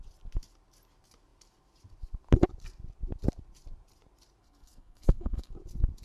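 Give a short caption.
A tarot deck and its cardboard box handled on a tabletop.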